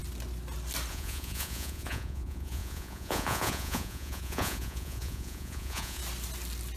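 Plastic stretch wrap being cut and pulled off a machine, giving short crackling snaps and rustles about once a second over a steady low room hum.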